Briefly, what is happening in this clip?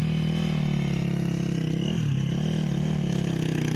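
Rally motorcycle's single-cylinder engine revving hard and unevenly under load as the bike claws up a steep, rocky slope.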